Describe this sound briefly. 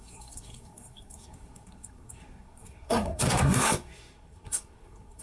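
Cloudy rice-washing water poured gently from a rice cooker's inner pot over salmon pieces in a bowl, a faint trickle and splash.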